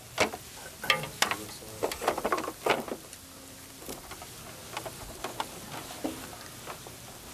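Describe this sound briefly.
Scattered clicks and knocks from handling an Ethernet cable and working its plug into a power-over-ethernet radio, with low voices murmuring in the room.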